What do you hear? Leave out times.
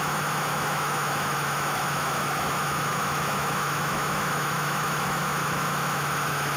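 Motorcycle engine running steadily at cruising speed, under a loud constant rush of wind and road noise.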